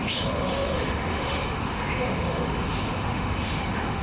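Small garden birds chirping faintly in the background, short scattered notes every half second or so, over a steady low rumble; two soft, low drawn-out notes come in about half a second in and again a little past two seconds.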